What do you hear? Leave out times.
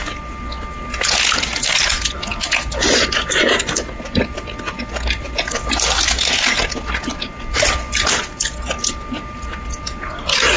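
A person biting into and chewing a Burger King Quattro Cheese burger, the crisp lettuce crunching in irregular bursts between quieter chewing.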